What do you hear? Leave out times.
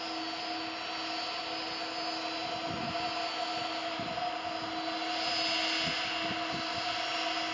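Airbus A330-300 jet engines whining steadily at low taxi power as the airliner rolls past, a constant hum under a high whine.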